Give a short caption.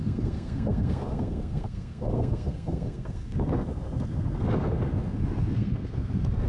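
Wind buffeting the camera's microphone: a loud, gusty rumble that swells and eases.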